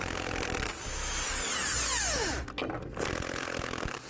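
Cordless impact wrench running in two bursts, spinning lug nuts off a trailer wheel, with a short pause between them about two seconds in. Each burst ends in a falling whine.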